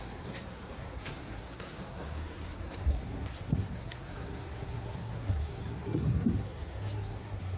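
Wind buffeting an outdoor microphone: a steady low rumble with a few heavier low thumps about two and a half, three and a half and five and a half seconds in.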